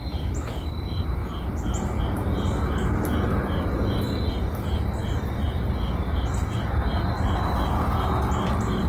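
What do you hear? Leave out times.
Evening insect chorus: a steady, evenly pulsing high chirping, with scattered short bird chirps and a few brief sliding calls over a low background rumble.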